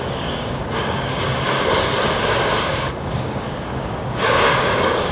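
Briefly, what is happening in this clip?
Long, slow breaths blown into a smouldering bundle of damp grass and char cloth to coax the ember into flame: about four long blows with short pauses between them.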